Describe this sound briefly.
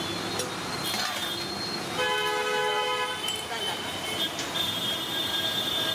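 Street traffic noise with vehicle horns sounding several times.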